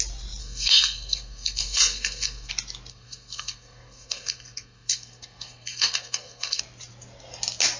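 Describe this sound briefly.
Irregular light clicks, taps and rustling of small objects being handled close to the microphone, in scattered bursts with short gaps between.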